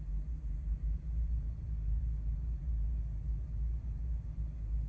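Honda Civic Type R heard from inside the cabin while driving slowly: a steady low engine and road rumble.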